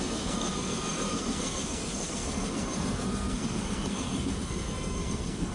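Helicopter engine and rotor running steadily, heard from inside the cabin with the door open, with a steady high whine over a low drone.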